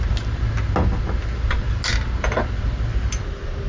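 Spoon scooping minced garlic from a glass jar, with a few light clicks and taps against the jar. The sharpest tap comes about a second in.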